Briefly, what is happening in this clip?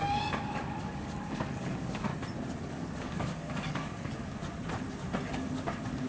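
Passenger train passing at speed.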